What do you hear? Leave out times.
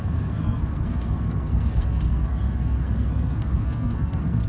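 Car running, heard from inside the cabin: a steady low rumble of engine and road noise with occasional faint clicks.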